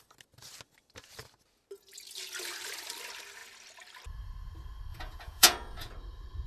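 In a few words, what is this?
pouring water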